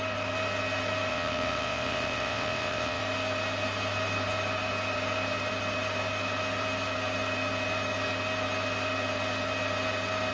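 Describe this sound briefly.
Metal lathe running steadily with an even motor hum while turning a thin steel rod.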